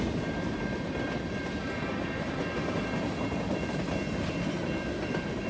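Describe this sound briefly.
Freight locomotive air horn sounding several blasts for a grade crossing, the last one long and loudest, over the steady ringing of the crossing bell.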